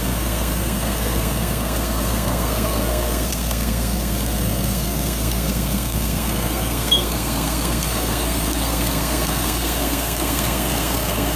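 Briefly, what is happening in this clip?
N scale model trains running on Kato Unitrack: a steady whir of the small locomotive motors and the wheels rolling on the rails, over a constant low hum.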